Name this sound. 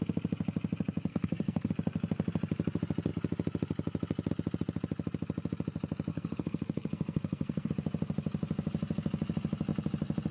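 motorcycle engine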